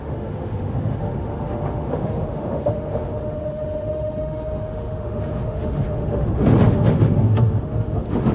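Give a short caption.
Kawasaki C151 metro train heard from on board, its wheels rumbling along the track while the traction motor whine rises slowly in pitch as it gathers speed after leaving the station.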